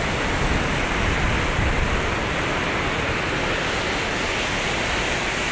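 Steady rushing of swollen floodwater pouring over a concrete dam spillway and churning below it, with low buffets of wind on the microphone about one and a half seconds in and near the end.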